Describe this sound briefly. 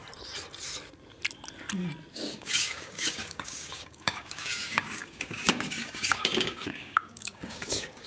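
Metal spoon scraping and clinking in stainless steel bowls and on steel plates, in many short, irregular clicks and scrapes, mixed with the mouth sounds of eating.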